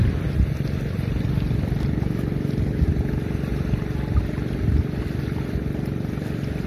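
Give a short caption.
Wind buffeting the microphone by the sea, over a steady motor hum, with a couple of sharp clicks later on.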